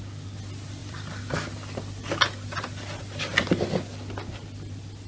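Soft rustles and light taps of a picture book's cover and pages being opened and pressed flat by hand, a cluster of them in the middle, over a faint steady electrical hum.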